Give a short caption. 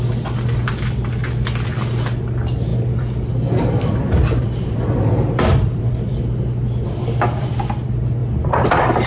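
Kitchen handling sounds: a few knocks and clatters on the counter and cutting board.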